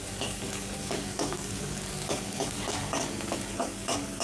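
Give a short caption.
Chopped onion and green chilli frying in oil in a metal kadhai, sizzling steadily while being browned, as a steel spoon stirs and scrapes against the pan in many irregular strokes.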